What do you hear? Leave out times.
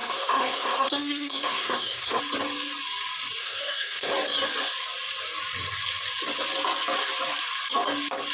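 Sliced onions sizzling in ghee in an aluminium pot, the sizzle growing steadily louder.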